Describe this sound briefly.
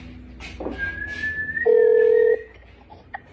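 Mobile phone ringback tone on an outgoing call, heard from the phone's speaker.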